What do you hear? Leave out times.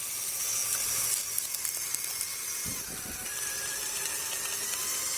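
Electric drive motor and gearbox of an Axial SCX10 Honcho RC crawler on Evo Predator tracks whining under load as it climbs a dirt hill, the pitch slowly rising and falling with throttle. There are a few low thumps along the way.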